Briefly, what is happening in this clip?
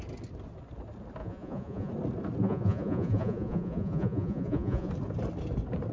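Wind buffeting a phone microphone.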